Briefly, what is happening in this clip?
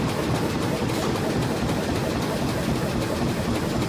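Plastic bag making machines running: a steady mechanical clatter and hum.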